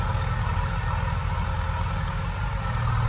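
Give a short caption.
Kubota M6040 tractor's diesel engine running steadily under load as it pulls a disc plow through dry, stony soil.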